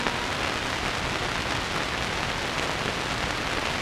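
Steady hiss with faint crackle from an old film soundtrack, and no other sound.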